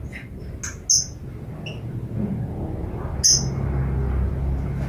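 Lovebirds in a colony aviary giving short, high-pitched chirps: two loud ones, about a second in and near three and a half seconds in, with a few fainter chirps between, over a low steady hum that comes up about two and a half seconds in.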